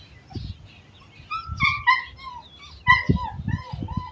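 A dog whining in short, high, falling whines, in two bouts about one and a half and three seconds in, as it strains on its tie-out line toward a cat.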